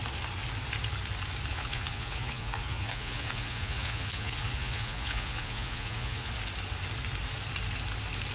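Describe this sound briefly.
Breaded chicken wings deep-frying in hot oil: a steady sizzle with scattered sharp crackles and a few louder pops.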